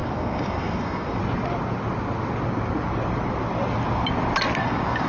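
Steady outdoor rumble and hiss on a handheld camcorder's microphone. A single sharp crack comes about four and a half seconds in, with a fainter click just after it.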